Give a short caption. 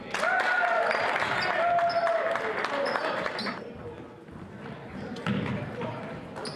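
Basketball bouncing on a hardwood gym floor during play, with repeated knocks from dribbles and footfalls and voices calling out across the gym.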